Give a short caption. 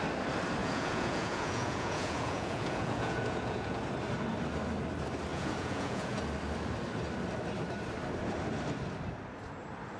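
Blackpool double-deck electric tram running past on its street rails: a steady rumble and clatter from its wheels, with a brief faint squeal.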